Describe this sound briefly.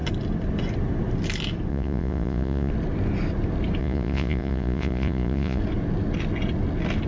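Crunching bites into a crisp-fried tortilla.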